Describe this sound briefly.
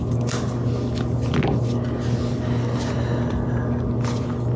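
A few light clicks and taps from paper-crafting tools on a work table, most likely stamping and inking.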